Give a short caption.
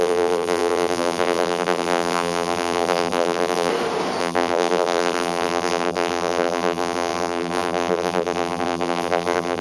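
Interior running sound of a Kyoto Municipal Subway 10 series car with a Mitsubishi IGBT-VVVF inverter, moving off and running on through the junction: steady wheel-on-rail rumble with clatter over rail joints.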